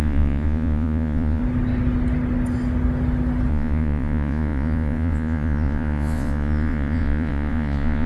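The Trailblazer SS's 408 cubic-inch stroker V8, built on a 6.0 L LQ9 iron block, with long-tube headers, idling steadily: a low rumble with a constant hum over it.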